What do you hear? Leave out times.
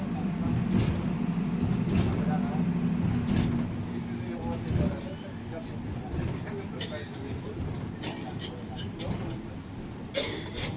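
Riding inside a moving city bus: engine and road rumble with frequent rattles and knocks from the body and windows.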